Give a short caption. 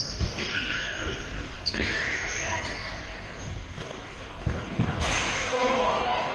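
Indoor five-a-side football on a wooden sports-hall floor: the ball being kicked and thudding off the floor and boards again and again, with players shouting to each other, all echoing around the hall.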